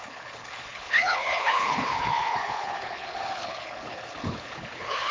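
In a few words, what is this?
child yelling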